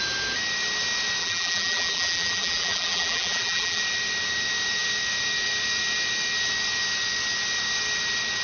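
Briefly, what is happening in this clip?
Mazak Nexus 700D-II vertical machining center milling a metal block with a small ball-end mill: a steady hiss from the coolant nozzles over a high spindle whine.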